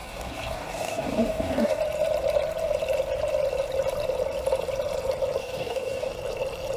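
Tap water from a kitchen faucet running into a stainless steel saucepan, filling it. The stream grows louder about a second in and then holds steady as the pan fills.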